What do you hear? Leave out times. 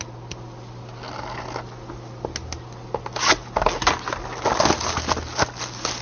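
Trading card packaging being handled by gloved hands: plastic wrap crinkling and rustling in several bursts, with cardboard taps and clicks in between, over a steady low electrical hum.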